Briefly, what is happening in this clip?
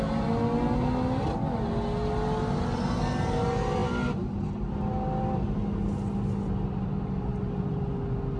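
Car engine and road noise while cruising.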